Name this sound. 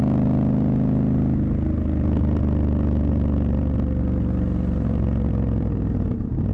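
motorcycle engine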